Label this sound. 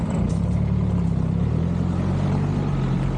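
engine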